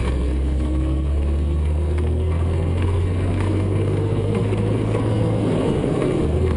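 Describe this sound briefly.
Diesel truck engine heard from inside the cab, pulling away and working up through the gears.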